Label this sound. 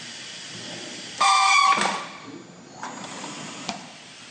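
pneumatic loader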